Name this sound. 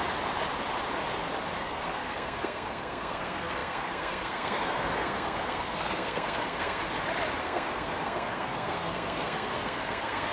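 sea waves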